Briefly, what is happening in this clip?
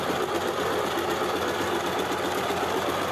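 Two-wheel power tiller's single-cylinder diesel engine running steadily at a fast, even beat while the machine drives through undergrowth.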